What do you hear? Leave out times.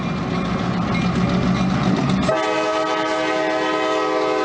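Locomotive air horn sounding a chord in two long blasts, the first over a low rumble.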